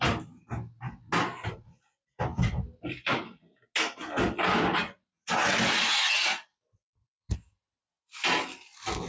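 Sheet-metal oven toaster being handled on a bench: a string of knocks and thuds as it is turned over and set down, with a scrape of about a second, about five and a half seconds in, as its metal outer cover is slid off.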